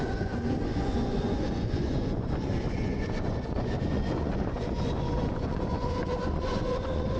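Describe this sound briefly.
Mumbai suburban electric local train accelerating away from a station.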